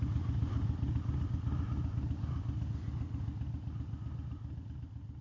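A 2009 Harley-Davidson Dyna Fat Bob's air-cooled V-twin idling through Vance & Hines Short Shots exhaust, a steady low pulsing beat that slowly fades out.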